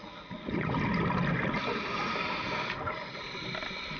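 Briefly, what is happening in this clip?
Scuba diver's own breathing through a regulator, recorded underwater.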